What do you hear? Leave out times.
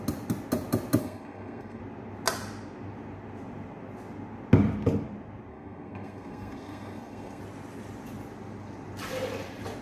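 Metal mesh strainer tapped against the rim of a glass jar: two quick runs of sharp knocks, about six or seven each, to shake the juice through.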